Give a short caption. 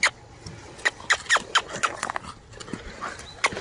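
Eight-week-old puppies at play: a scatter of short, sharp clicks in two clusters.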